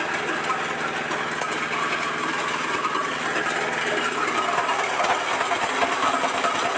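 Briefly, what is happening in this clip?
Areca nut cracking machine running, driven by a small stationary petrol engine.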